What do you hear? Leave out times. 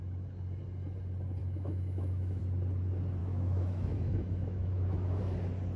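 MBTA commuter rail train pulling out past the platform.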